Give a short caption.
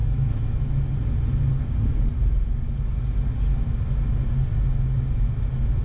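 Steady low rumble of a car driving on city streets, heard from inside the cabin: engine and tyre noise.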